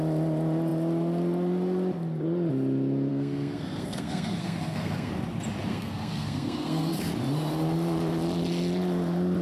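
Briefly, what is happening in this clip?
Rally cars driven hard on a loose gravel stage, engines revving up and dropping off several times as they shift gears and lift for corners, with the noise of tyres on gravel.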